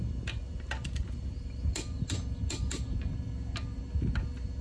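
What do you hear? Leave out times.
Hand socket ratchet clicking as wheel bolts are run in on a car's front wheel: irregular runs of sharp clicks as the handle swings back and forth, over a low rumble.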